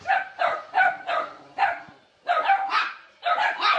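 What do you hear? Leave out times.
A toy truck's small electric motor whining steadily.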